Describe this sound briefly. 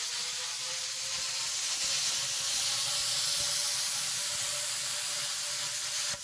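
Plasma cutter cutting through the steel wall of a pipe.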